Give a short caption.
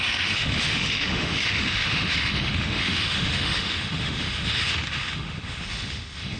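Wind buffeting the microphone.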